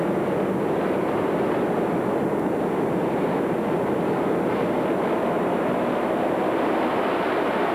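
A field of racing three-wheeler engines running together on the start line, a steady mixed drone with no single engine standing out.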